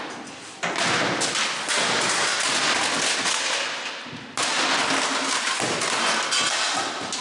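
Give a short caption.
A desktop computer tower being smashed: slammed down and stamped on, in a long run of crashing and clattering hits of plastic and metal breaking apart.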